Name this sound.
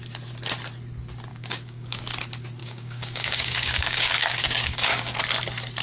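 card pack wrapper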